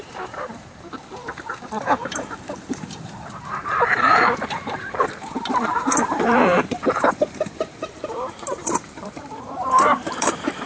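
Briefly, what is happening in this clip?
Backyard chickens clucking in bursts while feeding.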